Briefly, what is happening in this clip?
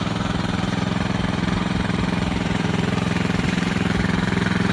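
Small engine of a two-wheel walking tractor pulling a cart, running steadily and growing gradually louder as it approaches.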